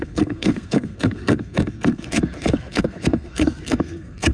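Knife chopping green chillies, quick even strokes about four a second, which stop near the end.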